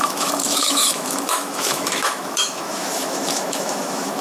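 Zucchini, chives and minced meat being mixed in a stainless steel bowl, with a few sharp metal clinks against the bowl, then quieter toward the end.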